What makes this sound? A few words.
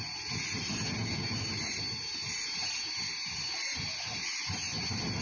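steam locomotive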